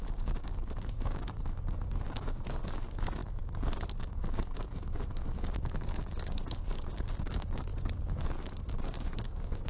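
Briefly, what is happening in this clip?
Honda XL700V Transalp's V-twin engine running while riding a gravel track.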